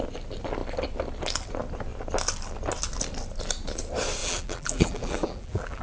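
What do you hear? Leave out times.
A person chewing mouthfuls of basmati rice with mutton keema kaleji gravy, eaten by hand.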